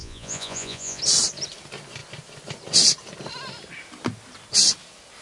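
Sheep bleating in the flock, with a faint call in the middle and a low falling call a little after. Three short hiss-like bursts come about a second and a half apart and are the loudest sounds.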